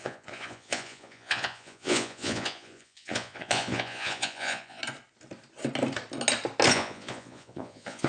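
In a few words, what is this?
impact driver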